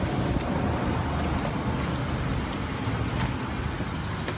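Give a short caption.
Steady low engine and road rumble heard inside a moving car's cabin.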